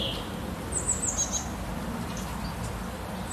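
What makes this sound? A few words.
rain and birds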